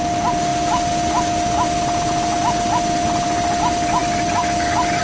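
White-breasted waterhen (kareo) calling: a short rising note repeated evenly about twice a second over a steady tone. From about four seconds in, a rougher, higher-pitched call joins it.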